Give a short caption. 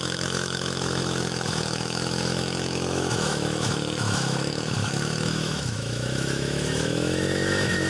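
ATV engine running hard under throttle, its pitch rising and falling as the rider revs through mud.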